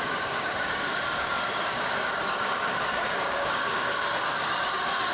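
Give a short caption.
HO scale model train running along the layout's track, a steady mechanical running noise that grows slowly louder as the freight cars pass close by.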